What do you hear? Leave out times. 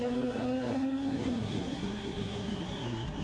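Suzuki GSX-S750 inline-four motorcycle engine under way.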